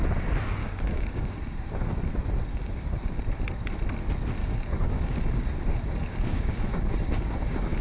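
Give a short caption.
Wind buffeting the microphone of a camera riding on a road bicycle at speed: a steady, loud low rumble.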